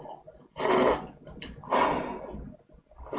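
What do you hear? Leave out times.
Instant cup noodles being slurped into the mouth in a series of short noisy bursts, about six in all.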